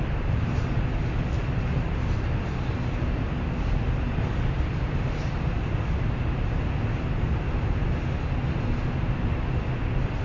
DIA:, Beacon, NY, Verenigde Staten - Windy alley
Zoom H4n Pro